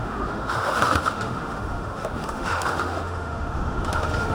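Sea water sloshing and lapping against a camera held at the surface by a swimmer, with a few small splashes from kicking.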